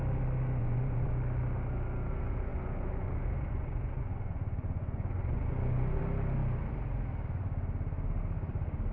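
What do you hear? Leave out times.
Yamaha Majesty S scooter's single-cylinder engine running at road speed, with a steady rush of road noise. Its pitch dips and rises a few times in the later part as the speed changes.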